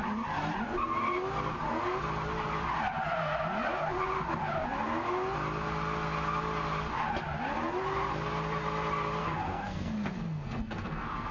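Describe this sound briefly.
Turbocharged Lexus 1UZ-FE V8 of a Nissan 200SX drift car, heard from inside the cabin, revving up and down again and again through a drift run, with the tyres squealing and skidding.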